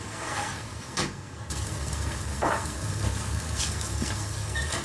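Built-in kitchen fish grill handled: two sharp metal knocks from the grill drawer and rack, the louder one about halfway through, over a steady sizzling hiss of yellowtail collars grilling.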